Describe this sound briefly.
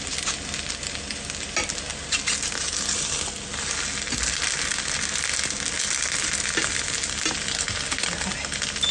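Cabbage okonomiyaki batter sizzling quietly in a nonstick frying pan, with a few light clicks and taps from a spatula.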